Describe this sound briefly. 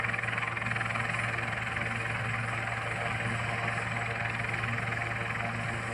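Turbine helicopter running on the ground with its rotors turning: a steady engine whine and hiss over a constant low rotor hum.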